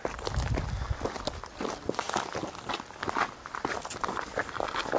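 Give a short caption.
Footsteps of people walking over gravel and gritty pavement: a quick, irregular series of steps.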